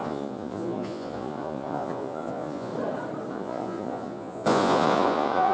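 Spectator chatter in a sports hall, then a single starting-pistol shot about four seconds in that sends off a race, after which the crowd noise stays louder.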